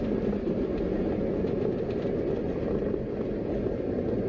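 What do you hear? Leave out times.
Roller coaster train running on its track: a steady rumble and rush of wind with no break.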